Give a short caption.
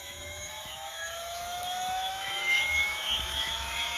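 Large DC electric motor, bigger than a car starter motor, running off a revived lead-acid car battery and spinning up: a whine that rises slowly and steadily in pitch, showing the battery is carrying the heavy load.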